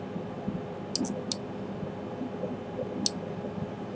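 Computer mouse buttons clicking: about five short, sharp clicks, three of them close together a little after the first second, over a faint steady hum.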